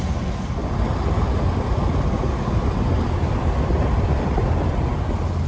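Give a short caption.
Ford Bronco driving: a steady rumble of engine, tyre and wind noise.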